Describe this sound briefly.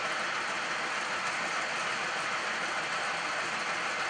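Motorized mincing machines running steadily as they grind fish into paste, a continuous mechanical whirr that changes abruptly in level several times.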